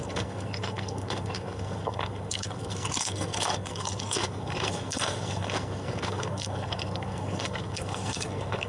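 Close-up mouth sounds of tortilla chips being chewed: scattered faint crunches, with a louder run of crunching about two and a half seconds in.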